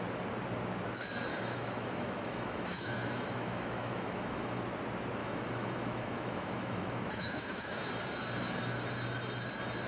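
Altar bells rung at the elevation of the chalice, marking the consecration of the wine: three short rings, each fading away, a couple of seconds apart, then continuous jangling ringing from about seven seconds in.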